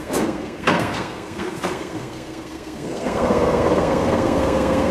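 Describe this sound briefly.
Mammut Select VMK 250 CNC 601 multi-needle double lock chainstitch quilting machine running.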